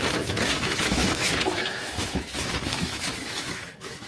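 Paper and packaging rustling and crinkling as sheets of delivery paperwork are handled and lifted out of a cardboard box over a foil-bubble insulated liner: irregular rustles and small clicks that die down near the end.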